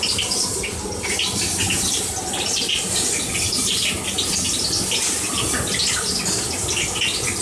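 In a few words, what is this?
oil pouring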